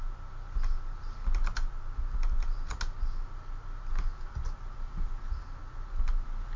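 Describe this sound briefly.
Irregular clicks from a computer keyboard and mouse, some in quick pairs, over a steady low electrical hum.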